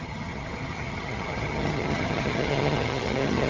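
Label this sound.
electric train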